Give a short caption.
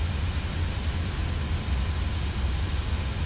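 Steady rushing noise inside an Airbus A321neo cockpit during the climb at climb thrust: airflow over the nose and the engines' running, even and unbroken with a strong low rumble.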